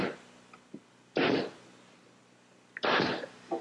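Pneumatic brad nailer firing brads into pine back boards: three sharp shots about a second and a half apart, each a quick bang and a puff of air, with a fainter click near the end.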